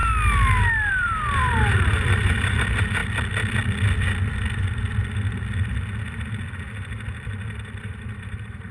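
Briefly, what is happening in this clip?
Align T-Rex 550 electric RC helicopter heard through its onboard camera: motor and rotor run at a steady pitch.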